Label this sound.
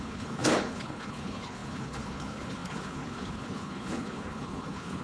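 frying skimmer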